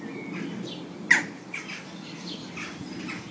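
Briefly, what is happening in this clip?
Porcupine chewing raw vegetables: a stream of short, sharp crunches and clicks, with a few loud snaps of bitten vegetable.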